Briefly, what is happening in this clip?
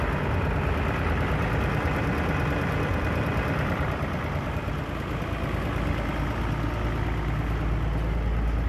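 Case farm tractor's engine idling steadily.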